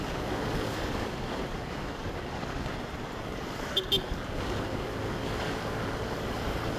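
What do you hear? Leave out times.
Yamaha NMAX scooter's single-cylinder engine running at cruising speed, with wind and road noise on the bike-mounted microphone.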